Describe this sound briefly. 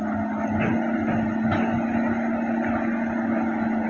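Hitachi Zaxis 110 excavator running steadily, a constant droning hum from its diesel engine and hydraulics.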